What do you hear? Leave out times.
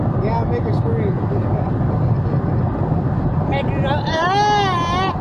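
Steady road and engine noise inside a car cruising on a freeway at about 65 to 70 mph.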